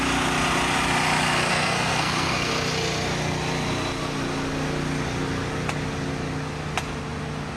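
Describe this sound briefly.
Pickup truck towing a large enclosed trailer, driving slowly past with its engine running steadily.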